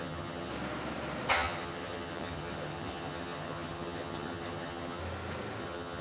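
Steady room hiss with a single sharp slap about one and a half seconds in that dies away quickly.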